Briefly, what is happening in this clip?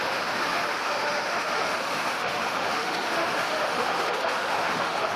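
Vintage O gauge model train, a green 4472 steam-outline locomotive hauling coaches, running along the track with a steady running noise.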